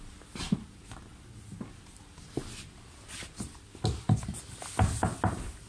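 A hand tapping and knocking on a PVC inflatable boat's ribbed low-pressure inflatable floor and grey plastic transom: a few scattered taps, then a quick run of sharper knocks in the last two seconds.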